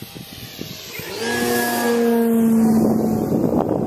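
Radio-controlled model jet flying past, a rushing engine noise with a steady hum that swells to a peak about two seconds in and then drops away. Wind buffets the microphone near the end.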